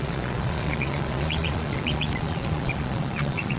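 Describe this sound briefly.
A brood of ducklings peeping, many short high calls overlapping and scattered throughout, over a steady low hum.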